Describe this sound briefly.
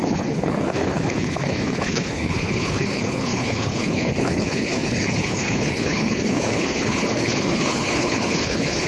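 Steady rush of wind buffeting the microphone of a camera on a moving road bike, mixed with road noise.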